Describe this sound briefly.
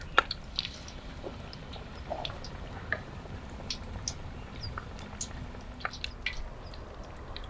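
Food-prep handling sounds: scattered clicks and taps of a utensil against bowls.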